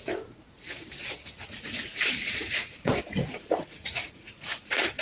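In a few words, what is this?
packing wrap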